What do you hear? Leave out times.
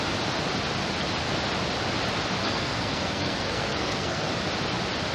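Steady, even rushing of a heavy water discharge from a dam's gates, unbroken throughout.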